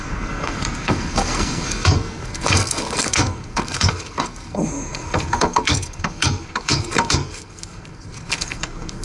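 Hand tools and metal parts clicking and knocking irregularly as a bolt is worked into the front steering knuckle of a Can-Am X3 side-by-side. The clicks come in an uneven run and stop about seven and a half seconds in.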